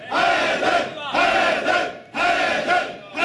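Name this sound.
crowd chanting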